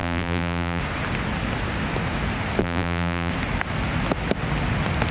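Heavy rain falling steadily, an even hiss with scattered sharp ticks of single drops landing close by.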